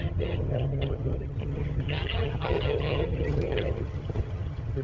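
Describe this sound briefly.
Men talking in the background, with gusty wind rumbling on the microphone.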